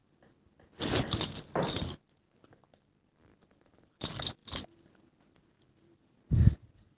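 Small metallic clinking and jingling in three short bursts, the last ending in a dull low knock, with silence between.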